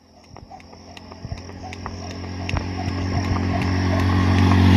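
A motorcycle engine approaching along the road, its steady drone growing louder until it passes close near the end. Under it, a skipping rope taps the ground in a regular rhythm.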